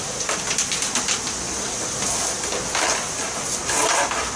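Handling noise from knotting a cord around a coarse cloth sack of compost and cow manure: small clicks and cloth rustling, with louder rustles about three seconds and about four seconds in.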